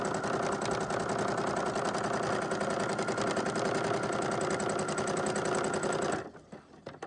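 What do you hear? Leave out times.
Sewing machine running fast and steady, stitching a line drawing as the fabric is guided by hand.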